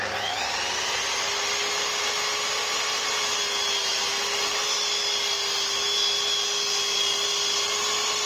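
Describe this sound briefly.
Mitre saw running while it crosscuts a thin panel.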